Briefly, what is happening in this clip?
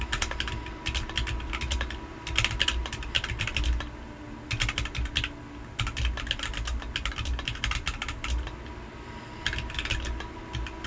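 Typing on a BM43 40% hot-swap mechanical keyboard fitted with Ms Piggy switches.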